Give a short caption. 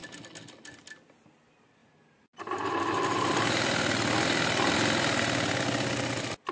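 Sewing machine stitching a seam to join a kurti's lining, running in several bursts with short stops.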